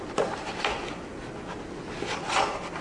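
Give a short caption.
Plastic parts of a Bissell compact upright vacuum's motor housing being handled and pushed together by hand: scattered clicks and knocks with rubbing and scraping.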